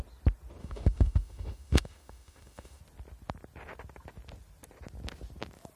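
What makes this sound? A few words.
handling noise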